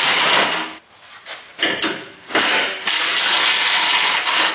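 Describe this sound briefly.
Pneumatic air ratchet running in several stop-start bursts.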